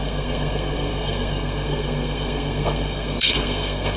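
A man takes a quiet sip of beer from a glass over a low, steady hum. About three and a half seconds in there is one short, sharp mouth click after the swallow.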